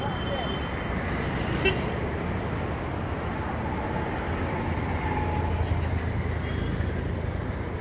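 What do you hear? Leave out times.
City street traffic.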